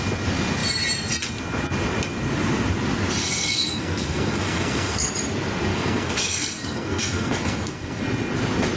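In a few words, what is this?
freight train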